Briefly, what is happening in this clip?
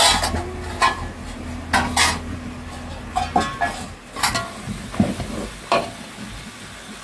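A utensil stirring and clinking against a cooking pot, with irregular knocks and scrapes of cookware.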